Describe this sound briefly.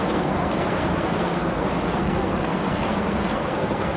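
Steady waterside ambience: an even wash of water and wind, with a few faint short high chirps now and then.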